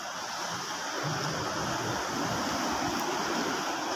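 Steady rush of seawater washing around the net, a continuous splashing hiss with no separate strokes.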